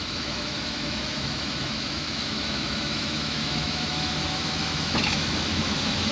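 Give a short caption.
Engine hum and tyre noise of a vehicle driving across a steel truss bridge, heard from on board, slowly getting louder. A few sharp knocks cut through it.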